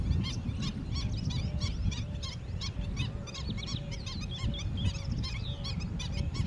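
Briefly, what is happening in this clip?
A flock of birds calling, with many short calls overlapping throughout.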